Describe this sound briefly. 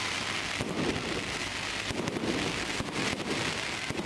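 Aerial fireworks going off in quick succession, a dense stream of sharp bangs and crackles with no break.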